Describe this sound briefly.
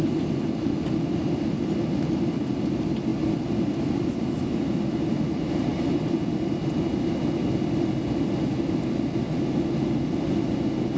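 Steady low rumble of a Boeing 737-800's CFM56 turbofan engines and rushing airflow, heard inside the passenger cabin in flight.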